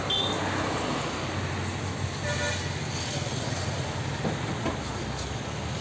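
Steady background road-traffic rumble with a brief horn toot or two.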